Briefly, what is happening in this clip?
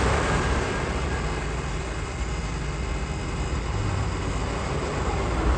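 Steady low rumble with an even hiss over it, running without a break; no single knock or click stands out.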